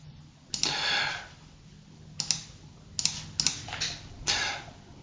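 About half a dozen faint computer mouse clicks, spread unevenly over a few seconds, against near silence.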